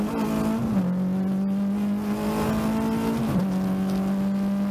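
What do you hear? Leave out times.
Renault Clio 16V rally car's four-cylinder engine heard from inside the cockpit, held at high revs under hard acceleration. The revs dip briefly and pick up again several times at gear changes and lifts for corners.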